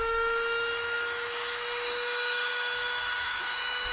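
Dremel rotary tool running at a steady high speed and grinding into an ostrich eggshell: a constant high-pitched whine over a gritty grinding hiss.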